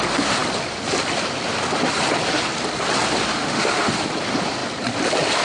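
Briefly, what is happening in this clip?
Small waves lapping and splashing at an uneven pace over a steady hiss of water.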